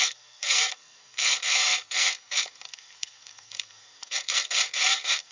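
White stretchy fabric rubbing and rustling as it is handled and moved on a table, in a series of short, irregular bursts.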